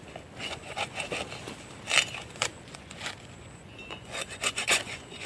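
Fibrous coconut leaf sheaths being pried open and torn back from a young palm's trunk: irregular scraping, ripping strokes in short bursts, loudest about two seconds in and again near the end.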